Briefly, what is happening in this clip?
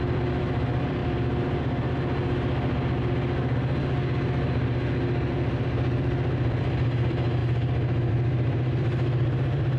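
Diesel locomotive of a Metra commuter train running steadily, a loud, even drone with a low hum that holds throughout.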